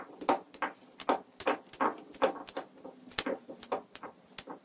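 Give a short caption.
Radish tops being pulled and snapped off by hand.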